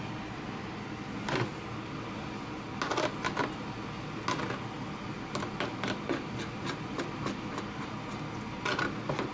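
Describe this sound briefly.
A mixing stick scraping and tapping against a thin aluminium foil pie tin as two-part epoxy bedding compound (Acraglas Gel resin and hardener) is stirred together. The clicks come irregularly, in quick clusters, over a steady low hum.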